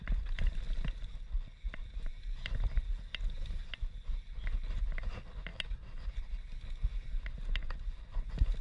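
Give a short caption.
Onboard sound of a YT Industries Capra CF full-suspension mountain bike descending a dirt forest trail at speed: heavy wind rumble on the camera microphone, tyres on dirt and leaves, and a steady stream of rattles and knocks from the bike over rough ground.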